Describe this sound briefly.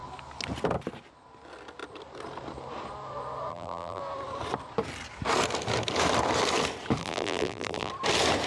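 Packing paper crinkling and rustling as it is pulled out of a cardboard shipping box, with knocks from the box and the wooden parts being handled.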